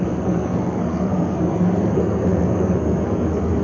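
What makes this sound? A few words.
turboprop airplane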